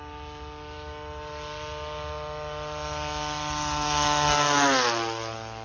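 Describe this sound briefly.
Propeller-driven radio-controlled model airplane of about 50 pounds making three fast low passes. Each pass swells in loudness, and the engine-and-propeller drone drops sharply in pitch as the plane goes by.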